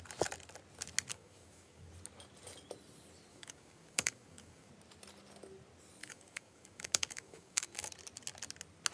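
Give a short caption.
Lego Technic plastic pieces being handled and snapped together: irregular sharp plastic clicks and rattles, with a faint steady hum underneath.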